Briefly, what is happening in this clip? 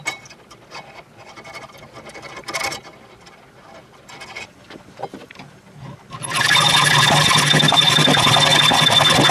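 Cordless drill running and boring into steel in several bursts.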